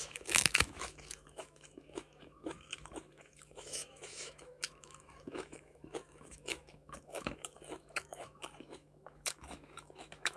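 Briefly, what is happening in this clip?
Close-miked eating: crunchy bites of crispy fried chicken and wet chewing, irregular and continuous.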